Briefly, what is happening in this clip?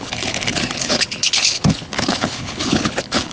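A cardboard shipping box being opened by hand: packing tape ripping, cardboard flaps tearing and creaking, and crumpled newspaper packing rustling.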